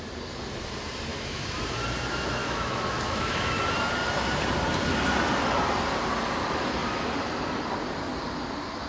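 A minivan drives slowly over a railroad level crossing. Its engine and tyre noise swell to a peak about five and a half seconds in and then fade, with a faint whine that drops in pitch as it passes.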